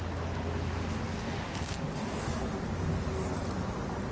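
Steady low rumble of road traffic, with a deeper engine-like hum that swells about a second in and again near the three-second mark.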